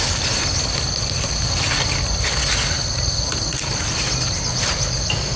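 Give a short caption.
Insects droning on two steady high notes throughout, with footsteps in vegetation and a few sharp snaps and clicks.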